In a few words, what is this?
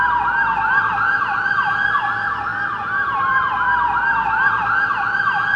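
police siren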